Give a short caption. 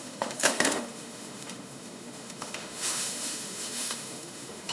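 Metal ladle clanking and scraping against a wok of bubbling sauce, over a steady hiss.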